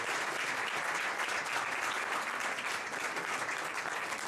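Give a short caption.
Audience applauding steadily: a dense round of many hands clapping that starts suddenly.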